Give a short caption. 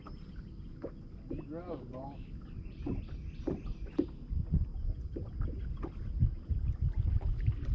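Wind on the microphone and water lapping against a bass boat's hull.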